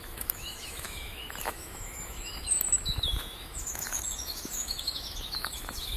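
Several small birds chirping and singing in woodland, the calls thickest in the middle, over the walker's footsteps on a gravel path.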